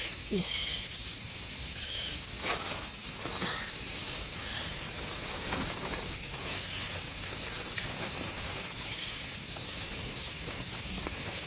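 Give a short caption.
Steady high-pitched chorus of insects, unbroken throughout.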